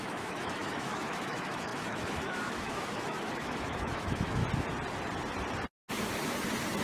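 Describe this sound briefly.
Steady rushing of thermal spring water cascading over travertine terraces and pools.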